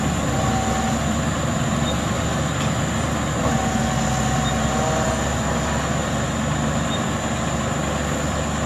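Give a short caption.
Diesel engine of heavy earthmoving machinery running steadily.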